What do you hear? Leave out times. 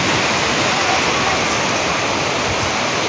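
Steady rain falling on corrugated metal rooftops, an even hiss.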